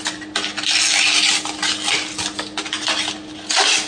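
Cardboard-backed plastic blister pack being torn open by hand: irregular crinkling and ripping, with the loudest rip near the end.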